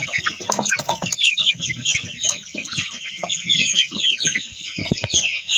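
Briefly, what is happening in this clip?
A flock of two-month-old chickens, young cockerels among them, cheeping continuously: many short, high, downward-sliding calls overlapping one another.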